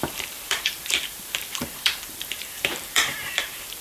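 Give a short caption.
A fork mashing and stirring avocado dip in a stainless steel bowl.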